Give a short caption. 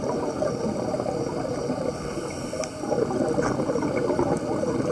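Scuba diver's exhaled bubbles from the regulator, underwater.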